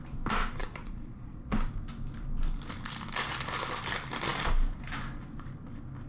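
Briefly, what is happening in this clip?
Hockey card pack wrappers being torn open and crinkled, with cards handled and shuffled: irregular rustling and crackling with sharp little clicks, coming and going in short spells.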